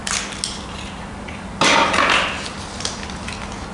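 A plastic draw ball is handled and opened with a few small clicks. About two seconds in comes a brief, louder rustle of paper as the slip inside is pulled out and unrolled.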